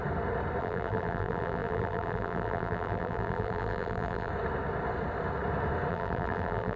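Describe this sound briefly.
Polaris Sportsman 570 ATV's single-cylinder engine running steadily while riding along a dirt trail.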